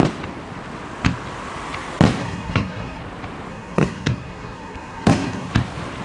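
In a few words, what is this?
fireworks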